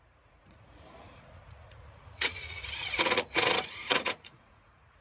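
Cordless impact driver driving a screw into a carpeted RV compartment panel, in four short bursts of hammering a little over halfway through.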